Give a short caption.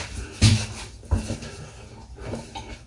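Cloth towel rubbing and patting a face dry: soft, quiet rubbing.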